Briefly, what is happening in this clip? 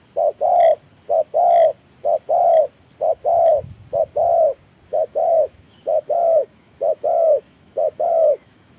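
Spotted dove's bowing coo.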